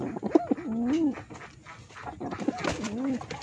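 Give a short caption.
Java Sungut pigeon cooing several times in low, rising-and-falling coos, among scattered clicks and rustles as the bird is handled on a slatted bamboo floor.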